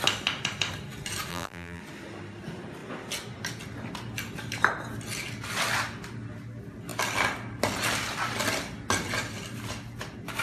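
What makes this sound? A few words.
trowel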